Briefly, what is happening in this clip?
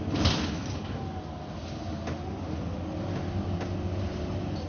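Inside a city bus on the move: the engine and transmission run with a whine that rises and falls as it speeds up and slows, over a steady rumble.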